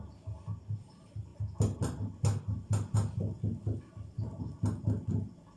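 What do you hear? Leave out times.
Hands pressing and patting a date-filled dough roll on a silicone mat on a table.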